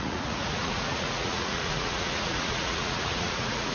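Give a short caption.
Small waterfall pouring down a brick-walled channel: a loud, steady rush of falling water.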